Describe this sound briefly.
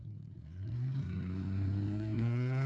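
Chevrolet Silverado 'Cat Eye' pickup with a freshly installed engine doing a burnout, tyres spinning in smoke.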